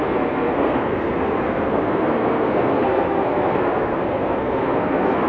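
Eruption of the new vent on La Palma's Cumbre Vieja ridge, jetting lava fountains: a continuous, dense, even noise with no separate blasts.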